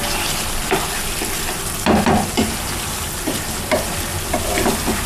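Pieces of chicken and potato sizzling in a pot while a spoon stirs them, scraping and knocking against the pot; the loudest knocks come a little after one and a half seconds in.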